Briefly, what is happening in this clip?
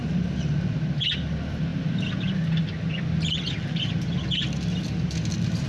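Budgerigars chirping.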